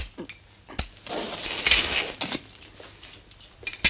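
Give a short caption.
Surgical steel instruments clicking and clinking.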